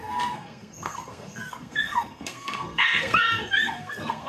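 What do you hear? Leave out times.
Belgian Malinois puppies yipping and whining in short, high-pitched cries, one after another, with a few sharp clicks in between.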